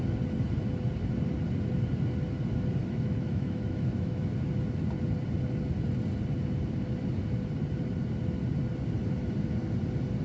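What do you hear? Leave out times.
Airliner jet engine running steadily, heard inside the passenger cabin as a loud, even low rumble with a steady whine held on one pitch.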